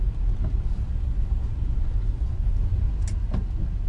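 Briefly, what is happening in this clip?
Steady low rumble of the RV running at low speed, heard from inside the cab.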